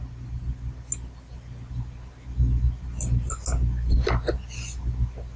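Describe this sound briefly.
Sharp clicks from a computer mouse and keyboard.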